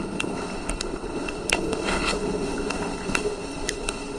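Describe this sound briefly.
A fork scraping and tapping in crinkling aluminium foil wrapped around a campfire-baked banana boat.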